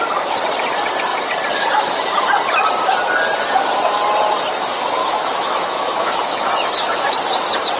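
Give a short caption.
Outdoor ambience of several small birds chirping and singing, with many short, scattered high calls over a faint steady hiss.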